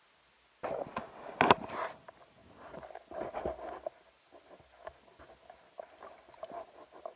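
Underwater knocks and rubbing from a spearfisher's gear moving in the water, starting after a second and a half of near silence, with one sharp knock about one and a half seconds in.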